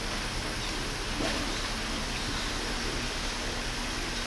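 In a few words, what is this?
background noise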